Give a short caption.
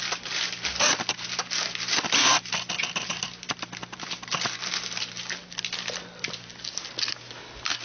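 Cellophane wrapper crinkling and crackling in irregular bursts as a dachshund mouths and tugs a wrapped plush lollipop toy.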